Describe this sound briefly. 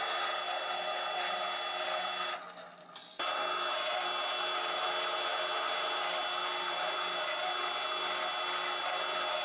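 Bench drill press motor running steadily while its cutter mills a white plastic block held in a cross slide vise, a continuous machining whine with a cutting hiss.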